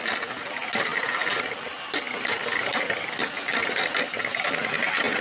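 Two Beyblade Burst tops spinning in a plastic basin, one with a glass marble fitted as its tip: a steady hiss of the tips running on the plastic, broken by sharp clacks, about two a second, as the tops knock together.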